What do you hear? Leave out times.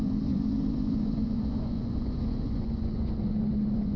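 Trail motorcycle engine running at steady riding revs, its pitch rising and dipping a little now and then as the throttle changes.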